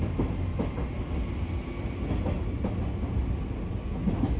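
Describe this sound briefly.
Inside a JR West KiHa 47 diesel railcar under way.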